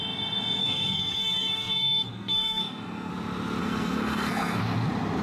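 A vehicle horn sounds a long, steady, high-pitched note, breaks off about two seconds in, is pressed again briefly, and stops. Then a passing vehicle's road noise rises and falls.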